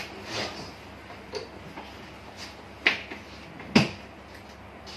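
Soft rustling and shifting as a person settles into a chair, then two sharp knocks a little under a second apart, the second the louder.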